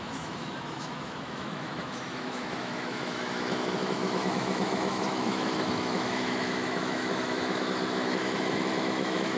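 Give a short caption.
Vintage Vespa scooter's two-stroke engine running at speed close alongside, over tyre and road noise.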